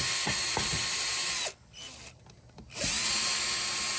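Cordless drill-driver running while backing screws out of a string trimmer's carburetor. It runs with a steady whine, stops about one and a half seconds in, then starts again about three seconds in.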